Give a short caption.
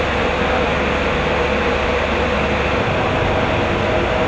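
Ventilation fans and ducted air of an indoor cannabis grow room running steadily, with a low hum and a faint held tone.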